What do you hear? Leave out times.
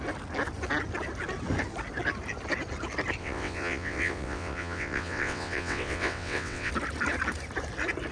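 A large flock of ducks quacking together, many overlapping calls forming a continuous chorus.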